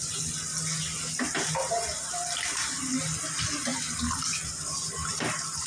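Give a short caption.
Coconut-milk curry simmering in a non-stick pan on a gas burner, a steady hiss, with scattered taps and scrapes of a spatula against the pan as the coconut milk is stirred constantly to keep it from splitting.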